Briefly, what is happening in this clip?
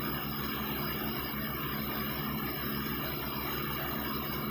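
A diesel engine runs steadily with a regular firing beat as a portable air compressor works, under a loud hiss of air and water rushing from a borewell hose.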